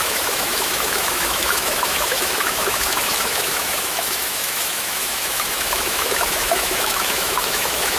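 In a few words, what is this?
stream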